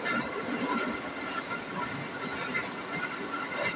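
Electric commuter train running at speed, heard from inside the carriage: a steady rumble of wheels on track with a thin, steady high whine, and two clicks as the wheels pass rail joints, one near the start and one near the end.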